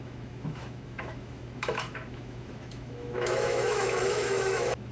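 Electric stand mixer motor running briefly, about a second and a half, with a steady whine that cuts off abruptly, mixing a cream cheese filling. Before it, a few light clicks of a utensil against the steel bowl.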